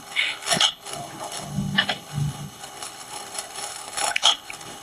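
Small hand-soldering noises: two sharp clicks of the soldering iron and solder wire against the metal terminals, one about a second in and one near the end, with a few lighter taps and faint handling between.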